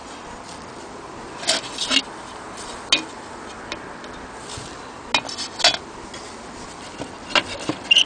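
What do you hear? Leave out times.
Irregular clicks, knocks and clinks of an old wooden wall clock being handled and turned: the case bumping and its loose metal movement parts and chain rattling.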